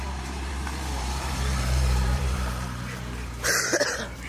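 A motor vehicle's engine passing close by: a low, steady rumble that swells to a peak about two seconds in and then fades. A short, sharp hissing noise comes near the end.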